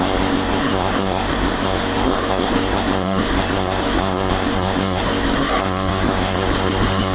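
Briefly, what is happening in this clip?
Steady electrical mains hum, a low buzz with many even overtones, unchanging throughout.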